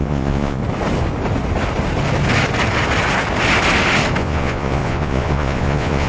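Gale-force wind buffeting a phone's microphone with a heavy low rumble, over stormy surf washing across the shore. Louder hissing surges come about two and a half and three and a half seconds in.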